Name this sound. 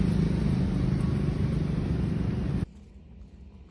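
rain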